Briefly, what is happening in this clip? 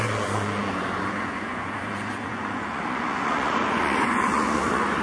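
Heavy diesel trucks and cars passing on a highway: a continuous road and tyre noise that swells and fades as vehicles go by.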